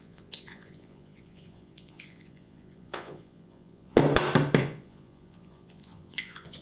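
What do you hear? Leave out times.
Raw eggs being cracked against a wooden tabletop and broken open over a glass jar.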